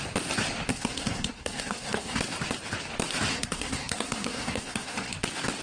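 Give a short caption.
Aerial fireworks.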